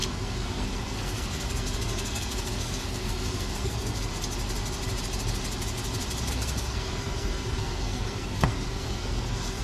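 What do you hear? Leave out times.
Shrimp sizzling steadily in butter in a stainless steel frying pan over a constant mechanical hum.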